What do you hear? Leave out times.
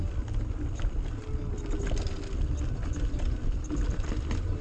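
Mountain bike being ridden on a dirt trail: wind rumbling on the microphone, with scattered clicks and rattles from the bike and tyres over the ground.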